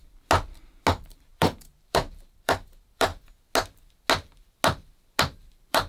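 Cobbler's hammer striking a glued leather rand on the heel of a shoe on its last, a steady run of about twelve blows, just under two a second, punching the rand down so the glue bonds.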